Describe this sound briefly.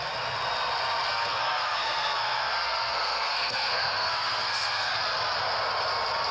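Stadium crowd noise.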